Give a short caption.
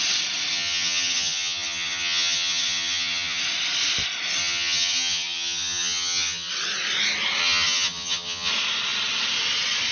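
Oxy-fuel torch flame hissing steadily as it heats rusted bolts on a disc mower's cutter bar to free them, with a few knocks.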